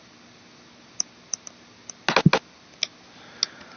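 A few sharp clicks from a computer keyboard and mouse in use. Two faint ticks come first, then a quick run of four louder clicks about two and a quarter seconds in, followed by two single clicks.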